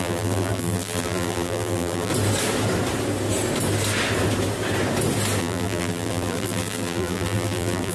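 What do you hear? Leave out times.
Collar-type fully pneumatic pouch packing machine with a volumetric cup filler running, filling and sealing pouches in a regular cycle.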